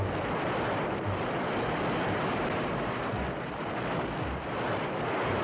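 A huge wave crashing and surging over a poolside: a dense, steady rush of churning water with faint low thuds here and there.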